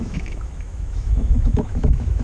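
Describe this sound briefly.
Scattered knocks, bumps and small clicks against a plastic fishing kayak's hull and gear as a caught bass and its measuring board are handled, with a few louder thumps among them.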